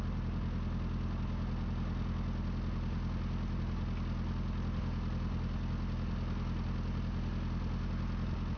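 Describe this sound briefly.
Ford 8N tractor's four-cylinder gasoline engine idling steadily.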